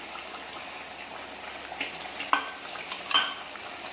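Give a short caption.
Chicken gravy simmering in an aluminium pot, a steady bubbling hiss as the cornflour-thickened sauce cooks.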